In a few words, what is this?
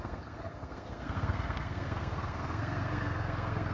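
motorcycle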